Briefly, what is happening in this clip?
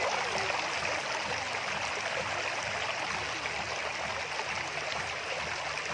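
Clear, shallow river water running over pebbles and stones.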